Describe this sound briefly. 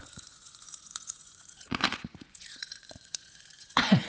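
Pink popping candy crackling and fizzing in a mouth held open close to the microphone: a dense patter of tiny pops.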